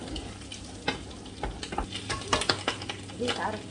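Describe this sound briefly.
Garlic fried rice (sinangag) frying with a light sizzle in a nonstick pan while it is stirred and scraped, the utensil and pan giving many sharp clicks and knocks.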